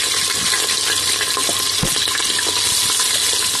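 Chunks of meat frying in hot oil in an aluminium pressure cooker, a steady loud sizzle with scattered spattering ticks and a single low knock about two seconds in.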